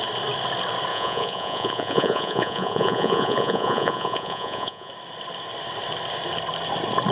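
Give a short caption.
Underwater noise picked up by a camera below the surface.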